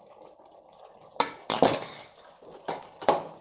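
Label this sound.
spatula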